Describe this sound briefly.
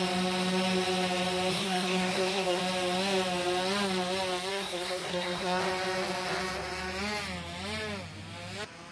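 Yuneec Typhoon H hexacopter's rotors humming close overhead, a steady multi-toned whine that wavers up and down in pitch as the drone manoeuvres.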